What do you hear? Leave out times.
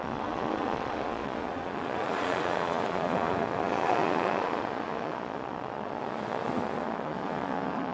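Street traffic noise on wet, slushy roads.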